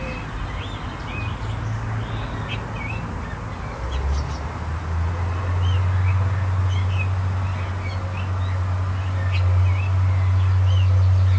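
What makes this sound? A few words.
bird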